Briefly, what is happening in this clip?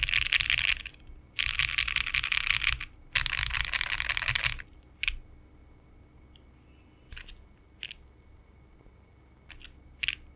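Fast typing on a 60% custom mechanical keyboard with JWK Black linear switches, an FR4 plate and a gummy O-ring mount.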